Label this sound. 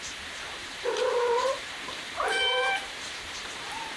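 cat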